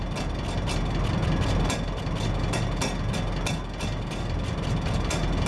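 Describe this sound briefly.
Farmall Super H tractor's four-cylinder engine idling steadily through a vertical exhaust stack, the hinged flapper rain cap on top clattering rapidly as the exhaust pulses lift it.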